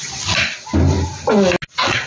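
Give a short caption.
Knife cutting red onion on a wooden chopping board, a few light chops.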